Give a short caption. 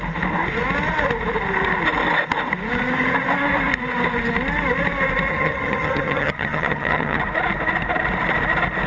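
Pro Boat Miss Geico RC speed boat running flat out, heard from on board: the electric motor's whine rises and falls in pitch with the throttle over the rush and spray of water against the hull.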